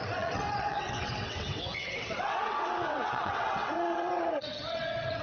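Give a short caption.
Live game sound in a gymnasium: a basketball bouncing on the hardwood court, with players' voices echoing in the hall.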